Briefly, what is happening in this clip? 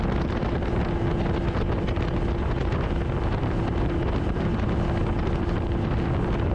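1971 Evinrude Sportster 25 hp two-stroke outboard running under way at speed, pushing a small aluminum boat, with wind on the microphone.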